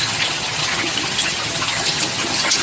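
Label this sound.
rain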